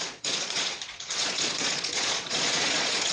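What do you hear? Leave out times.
Scissors snipping through a plastic mailer bag, the plastic crinkling and rustling as it is cut and pulled open, as a run of short, irregular crackles.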